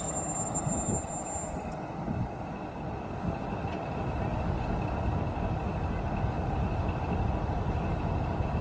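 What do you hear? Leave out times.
Train wheels squealing against the rails over a steady rolling rumble.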